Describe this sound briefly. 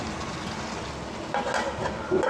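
Okra masala sizzling in a pot with tomato water just added.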